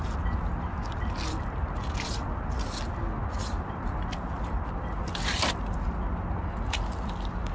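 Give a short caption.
Fillet knife cutting a striped bass fillet away from the backbone and ribs: irregular small clicks, crackles and scrapes as the blade works along the bones, over a steady low rumble.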